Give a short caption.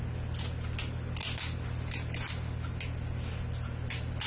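A kitchen knife cutting through the tough mouth and jaw of a raw fish, giving a dozen or so irregular sharp crunching clicks as the blade works through bone and cartilage.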